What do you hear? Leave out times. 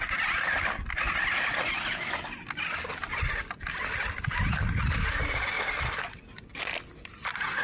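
Small electric motor and gearbox of an RC 4x4 rock crawler whirring in repeated short throttle bursts, its tyres scrabbling and scraping over loose rocks and rubble.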